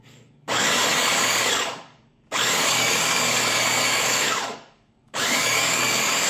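Glen SA4043 Turbo electric mini chopper's motor whirring in three pulses of one to two seconds as its blades chop cauliflower pieces. Each pulse starts at once and winds down in pitch as the button is let go.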